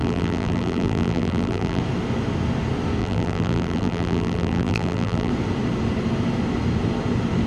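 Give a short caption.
Steady mechanical hum and rush that does not change, with a few faint clicks.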